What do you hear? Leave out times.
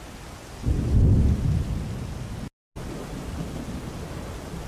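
Heavy rain pouring steadily through a thunderstorm, with several claps of thunder.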